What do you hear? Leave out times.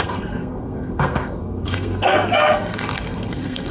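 Rustling of parchment paper and cardboard clicks as a takeout wings box is opened.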